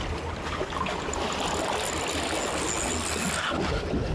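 Sea water washing and lapping against concrete tetrapods and rocks, with a low wind rumble on the microphone. A faint high whine runs through the middle and ends with a short click about three and a half seconds in.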